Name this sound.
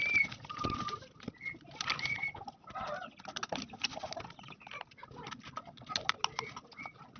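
screwdriver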